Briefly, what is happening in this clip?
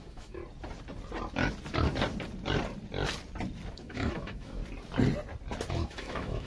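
Domestic pigs grunting over and over in short, irregular grunts.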